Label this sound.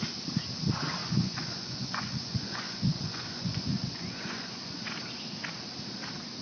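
horse hooves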